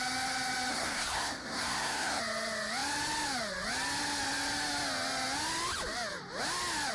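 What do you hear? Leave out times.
Whine of an FPV quadcopter's brushless motors and propellers, picked up by the on-board camera. The pitch keeps rising and falling with the throttle.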